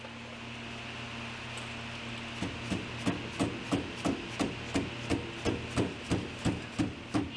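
Dead blow hammer striking a portal gear hub in a steady run of blows, about three a second, starting about two and a half seconds in, bending its locking key over. A steady low hum runs underneath.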